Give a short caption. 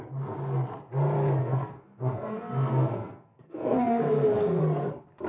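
Lion roaring.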